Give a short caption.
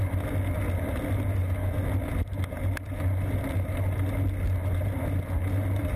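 Steady droning rumble of road vibration and wet-tyre noise from a bicycle riding on rain-soaked pavement, carried through a seat-post-mounted GoPro Hero 2. Now and then there is a short knock from a bump in the road.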